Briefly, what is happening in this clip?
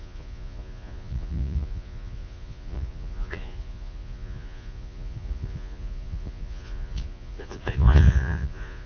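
A man whispering softly, with rustling and scattered low thumps of handling.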